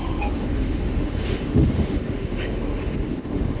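Level crossing's two-tone audible warning alarm sounding in alternating notes, stopping less than a second in, after which a steady low rumble remains.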